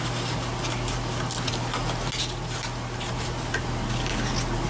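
Scissors snipping through cardstock to cut out a stamped image: a handful of short, sharp blade clicks at uneven intervals.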